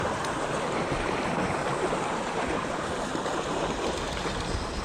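Steady hiss of wind and moving water around a small boat on a river, with no distinct events.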